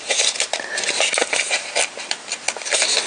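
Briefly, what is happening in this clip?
Crisp, irregular crinkling and rustling as hands handle a plastic bag and a folded paper collector's guide.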